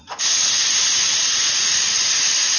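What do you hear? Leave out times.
Steam hissing steadily out of a pressure cooker's vent, its whistle weight propped up with a spatula to release the pressure by hand after cooking.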